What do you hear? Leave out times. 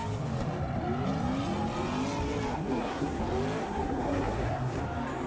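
Drift cars sliding with tyres screeching, engines revving up and down over and over as the throttle is worked through the slide.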